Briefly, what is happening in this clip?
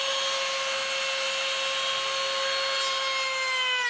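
Trim router running at full speed as it cuts a full-depth rabbet around the inside of a wooden cabinet door frame.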